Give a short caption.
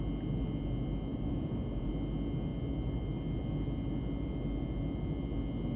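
Steady electrical hum and ventilation drone inside a Thameslink Class 700 electric train's passenger saloon, with several fixed whining tones over a low rumble.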